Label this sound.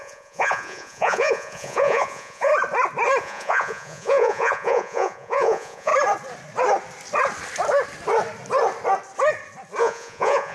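dog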